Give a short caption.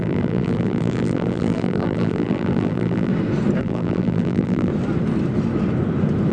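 Boeing 737-800 cabin noise during a gusty landing: a steady, deep rumble of engines and airflow.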